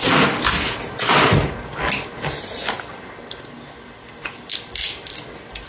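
Eating a boiled crab up close: two loud sucks at the crab shell in the first second and a half as meat is drawn out of a leg, then quieter cracking and clicking of the shell as the crab body is pulled apart.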